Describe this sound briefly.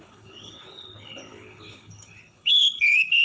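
Oriental magpie-robin singing.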